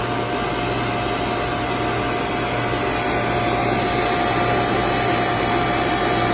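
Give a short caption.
A 7 CFM refrigeration vacuum pump running steadily, a constant drone with a held mid-pitched whine, evacuating a refrigerator's sealed system after a nitrogen pressure test; the system is early in its pull-down, at around 2000 to 1860 microns.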